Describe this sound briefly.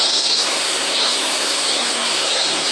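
Outdoor summer ambience.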